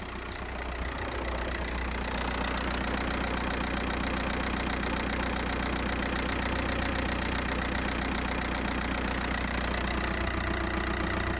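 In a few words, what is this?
diesel engine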